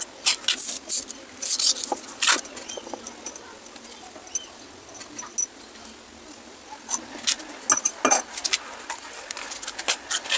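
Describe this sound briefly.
Paper rustling and a marker pen scratching as a paper template is handled against a tube and traced on: irregular small taps and scrapes, with a couple of longer scratchy strokes.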